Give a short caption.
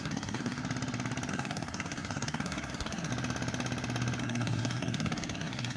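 Engine of a mud boat tiller running steadily in a flooded rice paddy, with a fast even pulse of firing strokes.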